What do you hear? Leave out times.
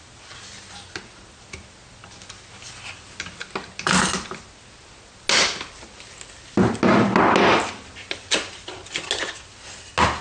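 A screwdriver prying and clicking at the plastic turn-signal harness connector and grill clips, sparse sharp clicks and scrapes with quiet gaps between them.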